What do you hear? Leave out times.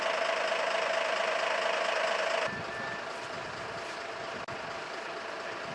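Fire engine running at standstill.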